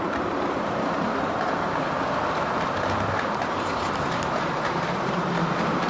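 Accurascale OO gauge Class 55 Deltic model locomotive with its sound turned off, pulling a rake of Pullman coaches: the motor and running gear make a steady running noise as it starts smoothly and picks up speed. A few light clicks come from the wheels on the track.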